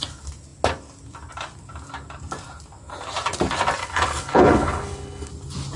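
Hands working at the plastic oil-fill cap on a Cub Cadet riding mower's engine: a small click about half a second in, then scraping and rubbing, and one sharp knock a little before four and a half seconds in.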